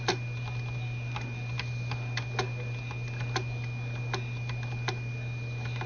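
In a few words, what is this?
computer keyboard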